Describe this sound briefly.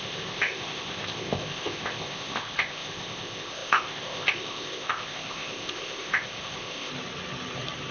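Half cake (kangumu) pieces deep-frying in hot oil.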